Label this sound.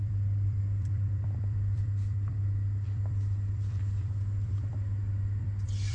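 deep frying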